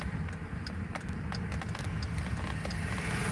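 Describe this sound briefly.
Steady low rumble of road and engine noise heard inside a moving car, with scattered small clicks.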